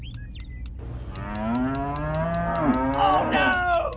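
A cow mooing: one long, drawn-out moo that starts about a second in and fades out near the end, over a quick, steady ticking.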